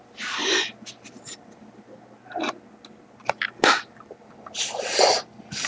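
Hands handling a hard plastic card holder: a few faint taps and soft rustles, with one sharp plastic click a little past three and a half seconds in.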